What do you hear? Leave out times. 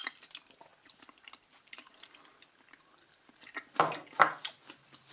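Close-up chewing of sauerkraut in barbecue sauce: soft, wet mouth clicks and smacks.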